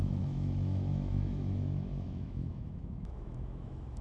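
A motor engine running close by, a low steady hum that eases off after about two and a half seconds.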